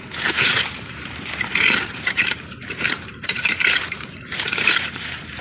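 Irregular scrapes and sharp little clicks of a hand tool raking through damp soil, pebbles and dry leaves, clearing the ground in search of buried earthstar mushrooms.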